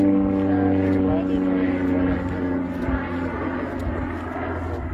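A steady engine drone: a low hum with strong, even overtones, holding one pitch and slowly fading.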